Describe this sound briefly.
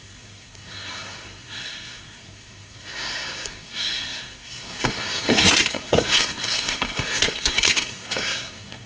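A few soft breaths.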